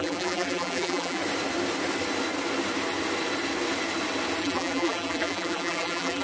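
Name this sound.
mixer grinder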